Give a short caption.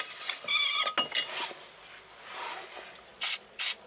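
Hand-tool work on the van's brake parts: scattered metal clinks and rattles.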